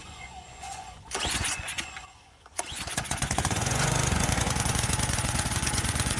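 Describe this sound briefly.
Small single-cylinder snowblower engine pull-started with its recoil rope: a few clacks from the pulls.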